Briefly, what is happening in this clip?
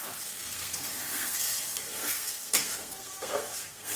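Eggs sizzling as they fry in oil and onion-tomato masala in a metal kadai, the sizzle growing louder.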